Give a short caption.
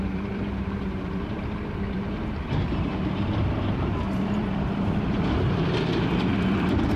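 Automated side-loader garbage truck running, its engine and hydraulics holding a steady hum while the arm lifts a cart.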